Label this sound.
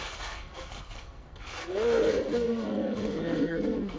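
trampoline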